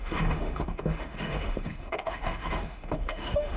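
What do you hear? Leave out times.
Water slapping and splashing irregularly against the hull of a small dinghy-type sailboat under way, over a steady low rumble.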